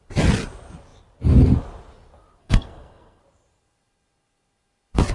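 Two short breathy sighs, then a sharp click about two and a half seconds in and another short knock near the end.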